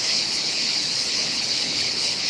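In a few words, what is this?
cicada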